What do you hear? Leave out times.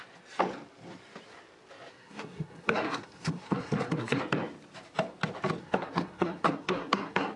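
Wooden molding flask knocked and rattled against the wooden slats of a shakeout tub to break a fresh casting out of its sand mold: bursts of rapid wooden knocks with scraping and loose sand falling, in several spells separated by short pauses.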